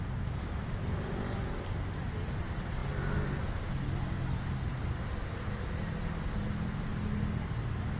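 Steady low rumble of distant road traffic, with a faint engine hum that drifts in pitch.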